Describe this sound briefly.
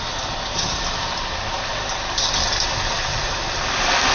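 Raw potato chips coated in gram flour crackling as they are dropped a few at a time into hot deep-frying oil in a wok.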